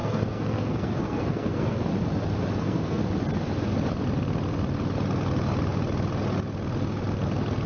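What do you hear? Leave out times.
Harley-Davidson Sportster 72's 1200 cc air-cooled V-twin, heard from the saddle.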